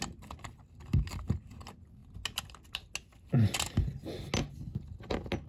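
Irregular light clicks and taps of a Dinky Toys Rolls Royce Phantom V die-cast model body, with its loose metal doors and plastic interior, being worked by fingers as a door is prised out. The loudest click comes a little over four seconds in.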